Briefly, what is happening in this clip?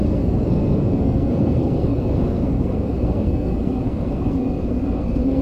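Running noise heard from inside a Tokyu 8500 series subway car moving at steady speed in the tunnel: a loud, even rumble of wheels on rail with a steady hum and a faint high tone above it.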